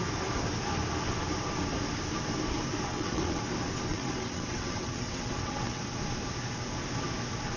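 Coffee cherry pulping machine running steadily, a continuous mechanical rattle and hum.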